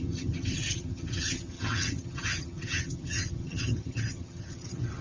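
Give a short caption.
A vintage Gillette Black Beauty adjustable safety razor with a Voskhod blade scraping through lathered stubble: about a dozen short, faint strokes of blade feedback.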